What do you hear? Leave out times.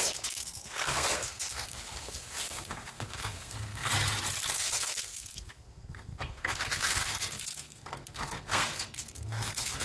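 Hand scraper scraping zebra mussels off a boat pontoon in irregular strokes, the shells crunching and clinking as they break loose and drop, with a few short pauses.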